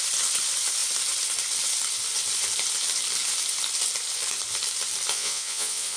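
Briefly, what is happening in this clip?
Streaky bacon rashers sizzling steadily in a hot frying pan, with scattered clicks and a few knocks.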